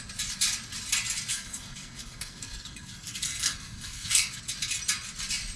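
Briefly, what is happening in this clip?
Metal chains of a portable disc golf basket clinking and jingling as they are clipped onto the basket's hooks. The clinks come in irregular bursts throughout.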